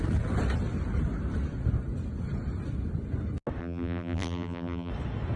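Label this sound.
rumble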